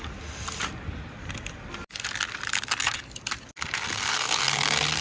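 Brittle sun-dried rabodi discs crackling and crunching as they are peeled off a polythene sheet and gathered, with the plastic rustling. The sound breaks off abruptly twice, about two seconds in and again near four seconds.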